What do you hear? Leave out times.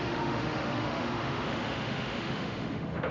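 Telehandler's diesel engine revving and running under hydraulic load as it scoops and lifts a full bucket of dolomite.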